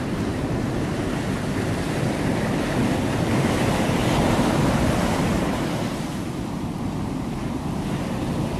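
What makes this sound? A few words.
ocean waves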